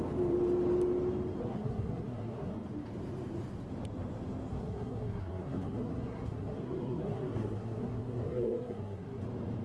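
1985 MAN SL200 city bus's diesel engine running under way, heard from inside the passenger cabin. The drone holds steady, then its note climbs as the bus gathers speed and drops back about eight seconds in.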